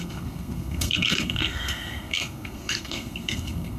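Screwdriver prying at a clip on an electric motor's end housing: a few faint clicks and scrapes of metal tool on the casing, the most about a second in.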